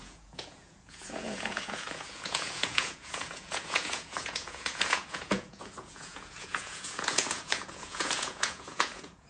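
Rustling and crinkling of a waterproof coverall weaning bib as its sleeves are tugged and straightened on a baby's arms, with scattered small clicks. It starts about a second in and stops just before the end.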